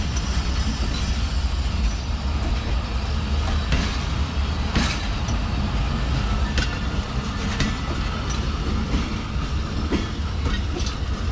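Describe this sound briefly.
Passenger coaches of a departing Pakistan Railways express train rolling past. A steady rumble of wheels on track, with many sharp clicks as the wheels cross rail joints.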